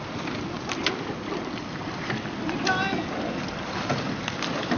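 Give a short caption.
Two-person rowing boat passing close.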